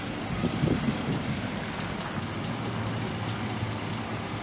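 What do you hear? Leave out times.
Classic Jaguar's engine running at low speed as the car rolls slowly past, a steady low hum, with gusts of wind on the microphone.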